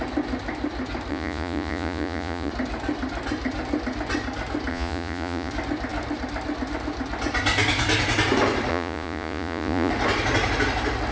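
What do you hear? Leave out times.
Lister JP3 three-cylinder diesel engine running with a fast, even firing beat.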